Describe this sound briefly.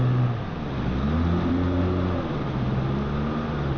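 Outboard motor on an inflatable river raft running under way.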